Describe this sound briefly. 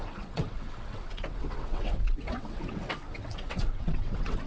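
Wind rumbling on the microphone aboard a small boat at sea, with the wash of water and scattered sharp knocks and clicks.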